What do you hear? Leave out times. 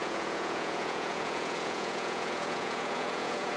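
Onboard sound of a vehicle driving a paved forest road: the engine note rises and falls with speed over steady wind and road noise.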